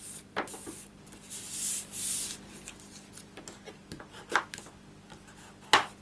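Cardstock being folded along its score lines and creased with a bone folder: a papery rubbing swish about one to two seconds in, and a few sharp taps and snaps of the card.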